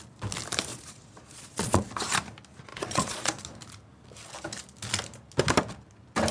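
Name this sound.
card pack wrapper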